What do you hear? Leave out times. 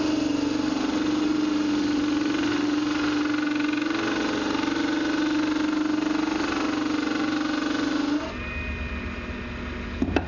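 Small benchtop wood lathe spinning an acrylic resin duck-call blank while a hand-held turning chisel cuts a lanyard groove into it.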